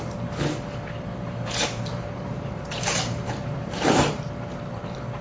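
A person slurping cold spicy seafood naengmyeon noodles in about four short wet sucks, the last and longest about three and a half seconds in.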